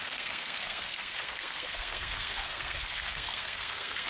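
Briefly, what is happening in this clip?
Fountain jets splashing steadily into a shallow pool. Low rumbles come and go underneath.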